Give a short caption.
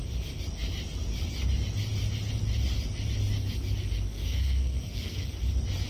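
Night-time insect chorus: a steady high buzzing trill with scattered faint ticks, among them a greater anglewing katydid clicking.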